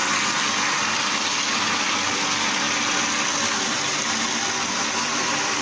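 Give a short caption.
Soybean washing machine running steadily: its motor hums under the rush of wash water pouring from a curved spout into a tray of soybeans.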